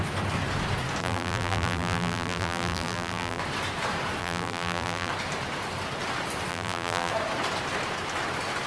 大仁街, Tamsui District, New Taipei City - heavy rain
thunderstorm, Traffic Sound
Zoom H2n MS+XY